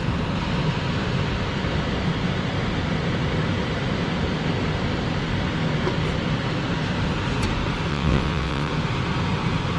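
Motorized Baileigh bead roller running steadily at an even speed as its dies roll a joggle step into a 16-gauge aluminum panel.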